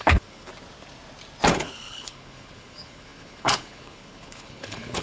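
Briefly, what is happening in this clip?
Doors being opened and banged shut.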